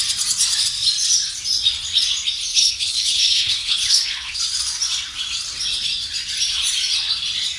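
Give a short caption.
Many small birds chirping continuously in a dense, high-pitched chatter.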